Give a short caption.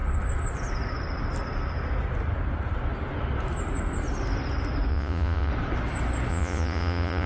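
Steady low rumble of road traffic.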